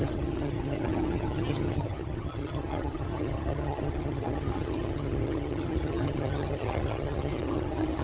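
A boat's engine running steadily underway on a canal, a low rumble with a constant hum. Scattered voices chatter in the background.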